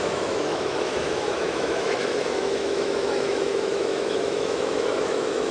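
A 1:16 scale RC Demag AC 1300 truck crane running while working its lattice boom: a steady mechanical hum that grows a little firmer partway through, over the general noise of a busy hall.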